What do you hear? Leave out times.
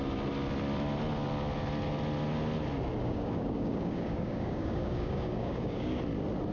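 A vehicle engine running steadily, its pitch rising and falling several times as it speeds up and eases off, over a constant rushing noise.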